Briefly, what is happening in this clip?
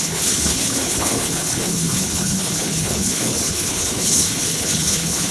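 Whiteboard eraser scrubbing a whiteboard in quick back-and-forth strokes, a dry rubbing swish.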